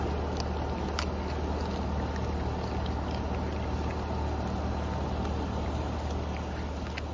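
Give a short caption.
A steady low machine drone that holds the same pitch throughout, with a few faint clicks over it.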